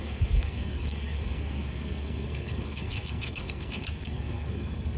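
Light, sharp clicks of small metal multitool parts being handled: a couple of soft taps about half a second in, then a quick run of about a dozen clicks between two and a half and four seconds in, over a low steady rumble.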